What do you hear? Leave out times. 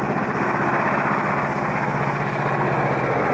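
Old red Sydney suburban electric train approaching and passing: a steady running noise with several held low hums that slowly grows louder.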